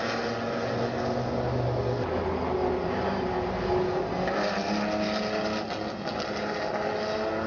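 Historic race cars at speed, a Ferrari 275 GTB's V12 among them, with several steady engine notes that change pitch as the cars pass. One low note steps down about two seconds in.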